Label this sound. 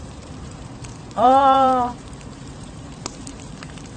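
eating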